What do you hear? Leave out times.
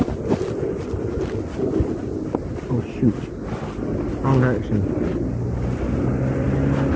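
Wind buffeting a phone microphone worn by a rider on a moving mountain bike, with a few sharp knocks and rattles from the bike as it rolls over the sidewalk and its drain grates.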